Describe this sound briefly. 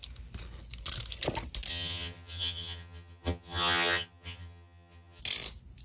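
A blade scraping and slicing through the shrink wrap on a cardboard trading-card box, in a series of short rasping strokes.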